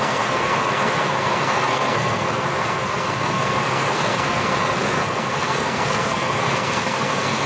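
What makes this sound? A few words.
fire engine pump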